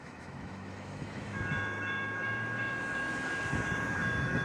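A level-crossing warning bell starts ringing about one and a half seconds in, as steady high tones that pulse in a quick rhythm. It rings over the low rumble of an approaching diesel train's engines.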